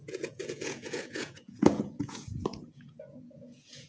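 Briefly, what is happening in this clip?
Utility knife blade scraping and slicing through packing tape on a cardboard parcel, with the box rustling in the hands.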